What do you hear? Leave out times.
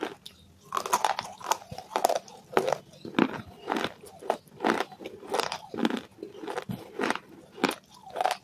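Close-up mouth sounds of someone biting and chewing crunchy chunks of clay.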